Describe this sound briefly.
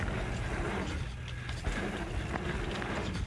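Mountain bike ridden down a dirt jump trail: wind rushing over the camera microphone with a steady low rumble, tyres on dirt, and scattered clicks and rattles from the bike over the bumps.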